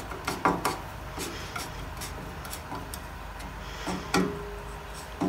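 Irregular small clicks and taps of a long screwdriver working at the handle fittings of a two-man crosscut saw blade held in a vise, with a short steady ringing tone for about a second past the middle.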